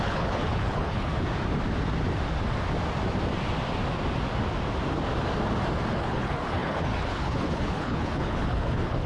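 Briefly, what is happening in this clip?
Ocean surf.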